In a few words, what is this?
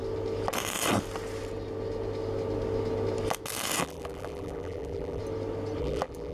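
welding arc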